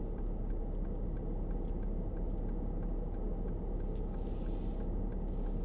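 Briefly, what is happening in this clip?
Steady low cabin noise inside a slow-moving Mercedes 4x4, with a constant hum and a faint, even ticking throughout.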